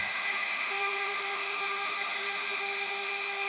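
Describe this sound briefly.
Small CNC mill's electric spindle spinning up.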